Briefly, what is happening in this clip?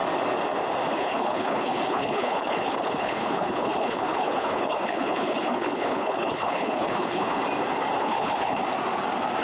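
A Trenitalia regional passenger train approaching and rolling past along the platform.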